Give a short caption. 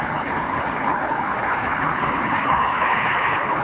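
Steady hum and hiss of distant traffic on a main road, with no single vehicle standing out.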